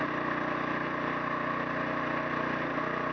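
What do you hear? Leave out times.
Hydraulic log splitter's Predator gas engine running steadily under load, driving the hydraulic pump while logs are split.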